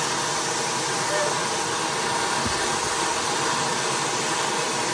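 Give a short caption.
Steam hissing steadily from the standing WD Austerity 0-6-0 saddle tank locomotive 75008 'Swiftsure', one loud, even hiss that never lets up.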